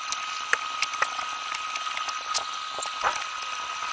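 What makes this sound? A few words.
handling noise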